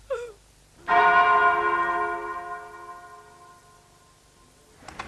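A single stroke of a church bell about a second in, ringing and slowly dying away over about three seconds. Near the end a sewing machine starts running with a fast, even clatter.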